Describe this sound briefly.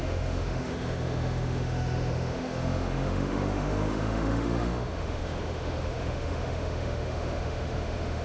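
BMW R1200GS Adventure's boxer-twin engine under way: it accelerates with rising pitch and a couple of brief dips at gear changes.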